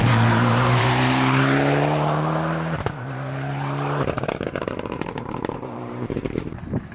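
Mitsubishi Lancer rally car accelerating hard: the engine pitch climbs, drops at a quick upshift about two and a half seconds in, and climbs again. The driver then lifts off, and the car pops and crackles on the overrun as it pulls away.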